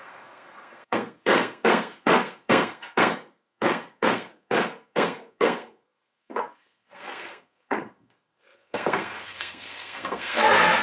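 Rubber mallet knocking an upright Baltic birch plywood panel down into the slotted joint of its base panel: about eleven firm, evenly spaced blows, then three softer taps. Near the end, a rubbing, scraping noise as glue is spread on the plywood.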